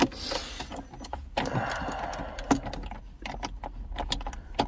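Irregular light clicks and scraping of a screwdriver turning a T20 Torx screw out of the plastic centre-console trim under a Volkswagen Golf's gear stick.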